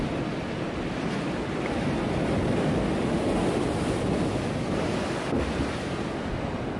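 Steady rushing of wind and lapping water in a swimming pool used as a wave tank, swelling slightly in the middle, with one sharp knock about five and a half seconds in.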